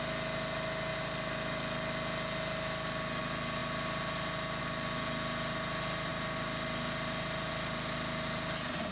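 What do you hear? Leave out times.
A compressor running loudly and steadily.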